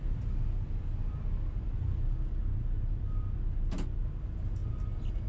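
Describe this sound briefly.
Renault Megane 3 RS's turbocharged 2.0-litre four-cylinder engine idling, a steady low rumble heard inside the stripped, roll-caged cabin.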